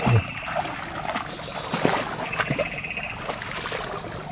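Feet wading through shallow flooded swamp water, sloshing and splashing with each step.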